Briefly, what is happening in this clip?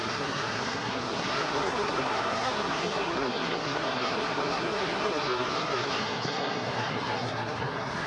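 A John Deere 730's two-cylinder gasoline engine running steadily while the tractor drives along, heard from the driver's seat.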